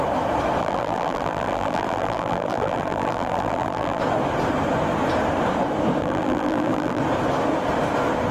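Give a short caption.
Running sound of an Izuhakone Railway 5000 series electric train heard inside motor car MoHa 5014: a steady loud rumble of the wheels on the rails, with clicks over rail joints and the hum of the traction motors.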